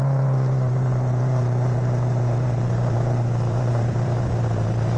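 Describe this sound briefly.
Kawasaki Z650 parallel-twin engine pulling hard.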